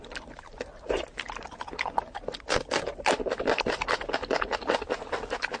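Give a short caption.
Close-miked eating of a saucy seafood boil: chewing and biting with many small clicks and crackles as shrimp and scallop shells are handled.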